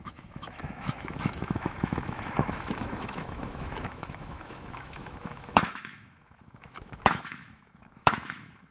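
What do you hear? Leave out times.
A horse galloping and turning a barrel in soft arena dirt, a dense run of hoofbeats.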